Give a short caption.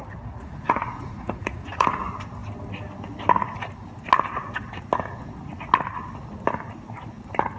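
Pickleball rally.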